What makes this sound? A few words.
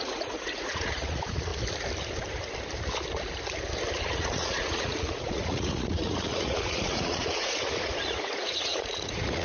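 waves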